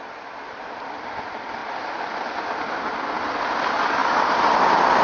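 A passing vehicle approaching, its rushing noise growing steadily louder.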